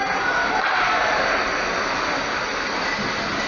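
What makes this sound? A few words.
whistle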